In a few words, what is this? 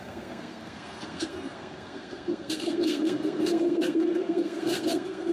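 vehicle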